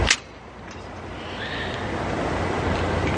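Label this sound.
slingshot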